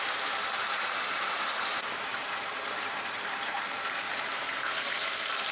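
Masala paste with a splash of water sizzling and spitting in hot tempering oil in a non-stick kadhai as it is stirred with a spatula: a steady crackling hiss that drops a little after about two seconds.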